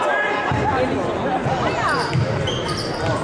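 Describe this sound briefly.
Spectators and players calling out in an echoing gymnasium, with a basketball bouncing on the hardwood court and short high squeaks of sneakers on the floor.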